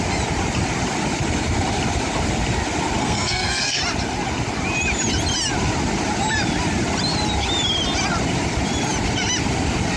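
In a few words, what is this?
gull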